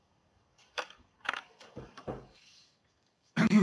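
Handling noise close to the microphone: two sharp clicks about half a second apart, then a few softer knocks and rustling.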